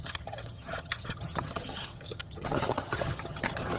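Dogs chewing and crunching treats, with scattered short clicks and crunches and a light metallic jingling.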